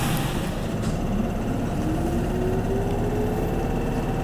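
Keihan city bus running with a steady low rumble, heard from inside the bus. About two seconds in its engine note starts climbing steadily as the bus accelerates away.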